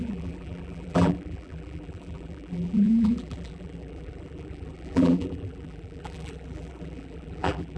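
Three sharp knocks of hard kitchen items being handled and set down at a sink, a few seconds apart, the second the loudest.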